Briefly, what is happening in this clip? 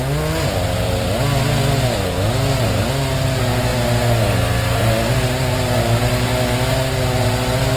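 Power-equipment engine running on a tree-removal job.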